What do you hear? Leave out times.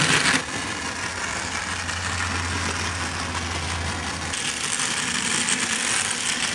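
Knockoff Thomas toy train's small battery-powered motor whirring steadily while its plastic wheels rattle around a plastic track.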